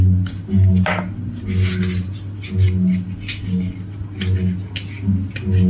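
Banana leaf crackling and crinkling as it is folded by hand into a cone, with irregular crisp snaps and a sharp crack about half a second in. Under it a low hum swells and fades about twice a second.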